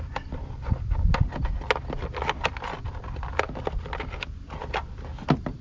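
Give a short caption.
Plastic car door trim panel being handled and pressed onto the metal door: irregular clicks, knocks and rattles as it is pushed and seated.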